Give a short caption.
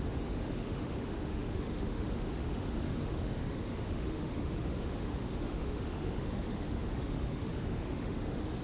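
Steady wind rush over a bike-mounted camera's microphone on a moving Suzuki Bandit, with the inline-four engine running underneath.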